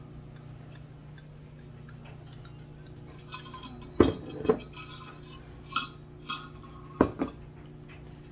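Whisk clinking against a glass mixing bowl while wing sauce is stirred: about six sharp clinks in three quick pairs, each with a short glassy ring.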